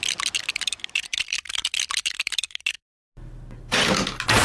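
Rapid, irregular ratcheting clicks for about three seconds as a toy cannon is readied. After a brief silence comes a sudden noisy burst with a sharp thump near the end, the cannon being fired.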